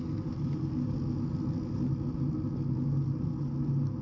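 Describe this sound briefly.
Wind buffeting the microphone of a camera on a moving road bike, with road noise from the tyres: a loud, steady low rumble.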